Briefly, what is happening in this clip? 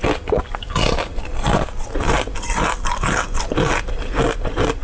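Ice coated in matcha powder being bitten and chewed: a dense run of sharp, irregular crunches.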